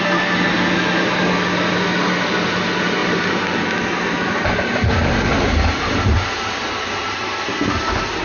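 Xiaomi Mi robot vacuum running, a steady whirring hum of its suction fan and brushes. About halfway through come a few dull low thumps.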